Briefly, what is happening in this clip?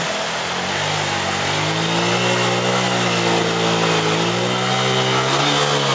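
Motorcycle engine revving up and down repeatedly as the bike struggles through a stream crossing, over the steady rush of flowing water.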